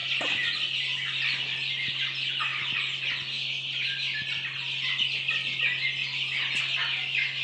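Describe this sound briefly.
A flock of desi chicken chicks peeping continuously as they feed: a dense chorus of overlapping high cheeps, many of them falling in pitch.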